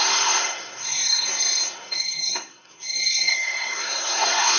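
Small brushed quadcopter-type electric motor of a radio-controlled model boat whining as it is throttled up and back down twice, its pitch rising and falling each time. A steady high whine runs under it from the brushed speed controller's 2 kHz switching. The motor drops out briefly just past halfway, with one click.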